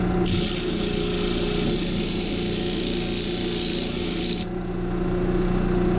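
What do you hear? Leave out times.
Harbor Freight 12-inch disc sander running with a steady motor hum while a block of wood is pressed against the spinning sanding disc. There are three spells of gritty sanding hiss.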